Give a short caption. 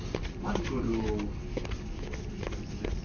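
Trading cards from a freshly opened pack of 2018 Score football being thumbed off one at a time from one stack onto another: a faint, irregular string of soft ticks and slides.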